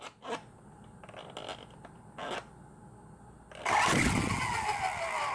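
The MJX T10 toy RC helicopter's small electric rotor motors spin up abruptly about four seconds in, then wind down, their whine falling steadily in pitch. A few small clicks come before it.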